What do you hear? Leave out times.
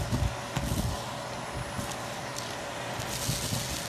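Vacuum cleaner running with a steady motor whine while its brush nozzle sucks up lint and small debris.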